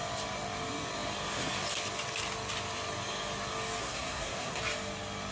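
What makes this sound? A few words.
pressure washer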